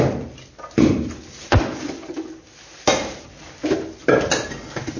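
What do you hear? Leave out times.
Broken plaster and rubble clattering into plastic rubble sacks as it is bagged by hand.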